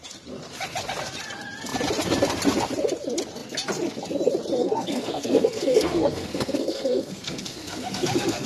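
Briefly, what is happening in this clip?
Racing pigeons cooing over and over.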